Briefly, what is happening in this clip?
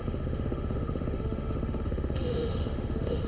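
Dirt bike engine running at a steady speed.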